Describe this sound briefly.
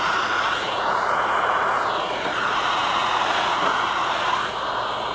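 Gas torch flame running with a steady hiss as it heats body lead on a steel panel.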